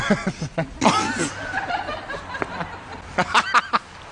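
A man laughing hard in quick repeated bursts, breaking out again near the end, over a low steady hum.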